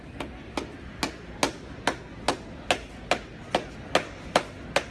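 Farrier's hammer striking steadily on a Belgian draft horse's new steel shoe and hoof, about two and a half blows a second, lighter at first and harder from about a second in.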